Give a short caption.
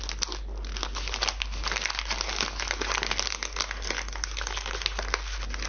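Plastic chocolate-bar wrappers crinkling and tearing as fingers peel them open: a dense, continuous crackle with frequent sharper snaps.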